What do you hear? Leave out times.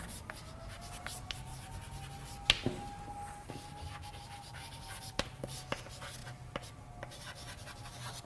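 Chalk writing on a blackboard: faint scratches and taps of the chalk against the board.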